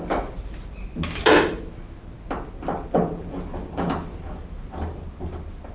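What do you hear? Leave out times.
Hand-tool work on the door lock striker on a Toyota Corolla KE20's door pillar. Tools and small metal parts clink and clatter.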